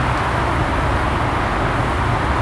馬山, Jinsha Township - Forest and Wind
Forest and Wind, next to the parking
Zoom H2n MS+XY
金門縣 (Kinmen), 福建省, Mainland - Taiwan Border